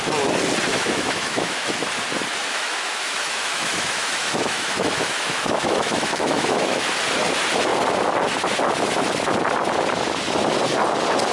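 Heavy storm rain and strong gusting wind around an open thatched-roof bamboo hut. The wind buffets the microphone, and the noise swells and eases in gusts.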